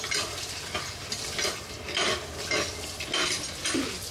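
Wood embers and ash crackling and popping around a whole chital fish roasting in them, a sharp crack about every half second, with two louder pops past the middle.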